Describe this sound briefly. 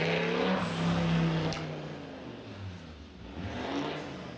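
Audi 90 quattro's 2.2 20-valve turbocharged five-cylinder engine revving hard at rally pace, its pitch climbing and falling again and again through the gear changes.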